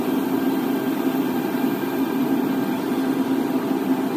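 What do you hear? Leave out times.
Steady low mechanical hum at a constant pitch and level, like an idling engine or running machinery.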